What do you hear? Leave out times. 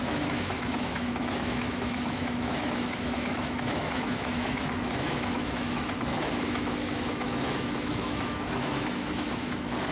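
Fastrack F350 label finishing machine running at high speed, cutting labels to register with a flexible blade: a steady mechanical hum with a rapid, irregular patter of clicks.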